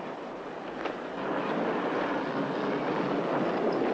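Steady street background noise of traffic, a dense even rumble and hiss with a couple of faint clicks.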